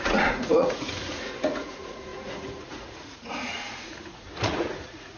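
Wooden cabinet drawer on metal drawer slides being handled and pulled open: a few light knocks and rubs, with a short slide about three and a half seconds in.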